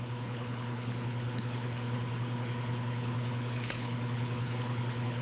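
Steady low electrical hum with a constant hiss. A brief faint high hiss comes about three and a half seconds in.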